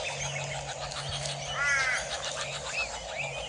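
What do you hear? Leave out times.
Birds calling: a scatter of short chirps and a few harsher, buzzy calls of the kind a tagger files as duck or goose.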